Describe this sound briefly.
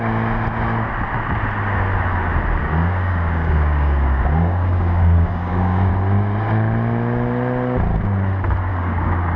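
Seat Leon SC's 1.8 TSI four-cylinder turbo engine heard at the tailpipes through an exhaust with the pre-silencer removed, warm and driving under load. The note climbs as it accelerates and drops abruptly at each quick upshift of the 7-speed DSG, several times, over steady road and wind rush.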